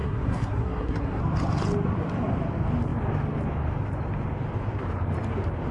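Steady low rumble of passing street traffic, with indistinct voices and a few faint clicks.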